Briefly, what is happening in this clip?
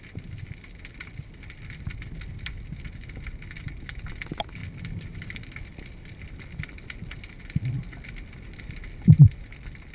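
Underwater ambience heard through a diving camera: a faint steady hiss with scattered faint clicks.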